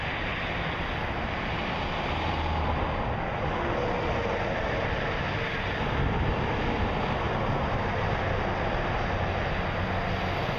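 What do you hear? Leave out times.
Steady roar of motor traffic, an even rushing drone that swells and eases slowly in level.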